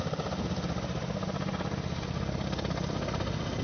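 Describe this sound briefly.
Kamov Ka-52 attack helicopter passing low and close, its coaxial rotors beating out a rapid, steady chop that grows gradually louder as it nears.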